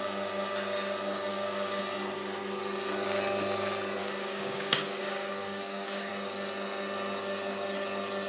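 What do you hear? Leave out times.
Small electric screw oil press running steadily while pressing sesame seeds, a constant motor-and-screw hum. There are a couple of sharp clicks.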